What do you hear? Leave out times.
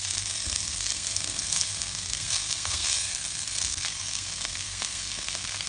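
Shredded chicken frying in oil in a nonstick wok, a steady sizzle, while a plastic spatula stirs and scrapes it with scattered small clicks against the pan.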